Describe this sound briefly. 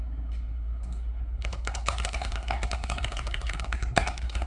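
Computer keyboard typing: bursts of quick keystrokes broken by short pauses, over a steady low hum.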